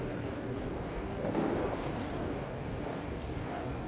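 Steady rustling and rumbling handling noise from a body-worn camera rubbing against clothing as the wearer moves, with a brief swell about one and a half seconds in.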